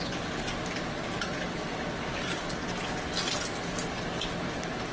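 Dogs nosing and chewing cauliflower scraps off a tile floor: soft wet mouth sounds and a few scattered light clicks, the sharpest a little before three and a half seconds in, over a steady low hum.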